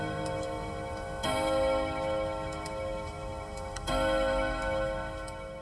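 Wall clock ticking steadily, about two ticks a second, and striking its chime twice, about 2.5 s apart, each stroke ringing on and slowly dying away.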